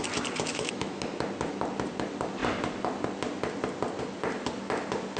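A quick run of light, sharp taps, about four or five a second, stopping near the end: a bundle of paper tubes filled with red chocolate being tapped against the counter to settle the filling.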